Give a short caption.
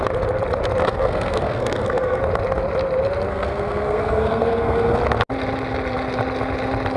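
Onewheel electric board's hub motor whining under a steady hiss of tyre noise on paving stones.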